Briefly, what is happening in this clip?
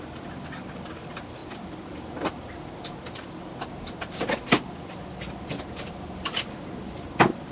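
Irregular metallic clicks and clinks of hand tools and parts being handled in the engine bay during a spark plug change, with a few sharper knocks.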